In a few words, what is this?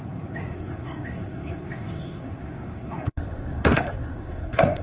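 blender jar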